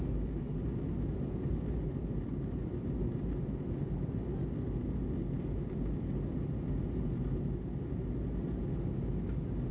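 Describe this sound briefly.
Steady cabin noise of a jet airliner in flight, heard at a window seat: a constant low rumble of engines and rushing air that does not change.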